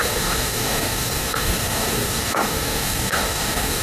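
Four light clinks of a metal spoon against a glass bowl, each with a short ring, as thick tomato sauce is scraped out of the bowl.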